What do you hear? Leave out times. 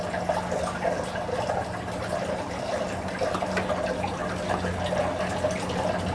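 Steady sound of running, trickling water, with a faint low hum underneath.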